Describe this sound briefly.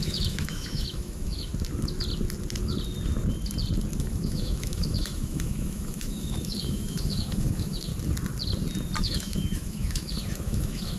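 Wood fire crackling with scattered sharp pops, while birds chirp over and over. A steady low rumble runs underneath.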